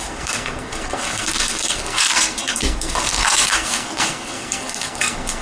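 A cardboard trading-card box is torn open and its foil-wrapped card packs are handled. The result is irregular rustling, tearing and crinkling, with the loudest bursts about two and three and a half seconds in.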